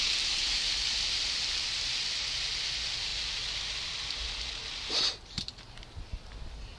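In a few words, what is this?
garden hose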